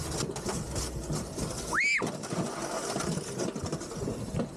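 A ride cart rolling fast down its track, a steady rumble of wheels on the track. About two seconds in comes one loud, short, high squeal that rises and then falls in pitch.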